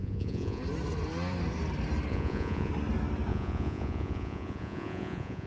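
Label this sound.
snowmobile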